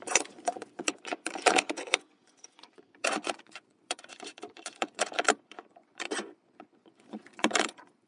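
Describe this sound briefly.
Small steel parts clinking and rattling against pliers and the jaws of a bench vise as they are bent by hand, in irregular bursts of metallic clatter.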